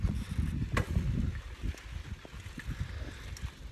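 Wind buffeting a phone microphone in an uneven low rumble while cycling, with a sharp click about a second in.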